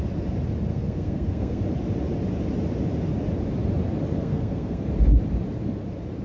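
Ocean surf washing over the rock shelf, a steady low rumble with wind on the microphone. A short, loud, low thump about five seconds in.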